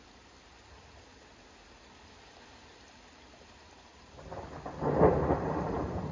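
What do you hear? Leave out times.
Thunder: a faint steady hiss.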